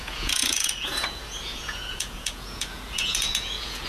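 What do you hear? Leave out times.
Socket ratchet on a long extension clicking in short, irregular bursts as it works a spark plug down in the bay of a Jeep 3.8 L V6; two of the bursts are louder than the rest.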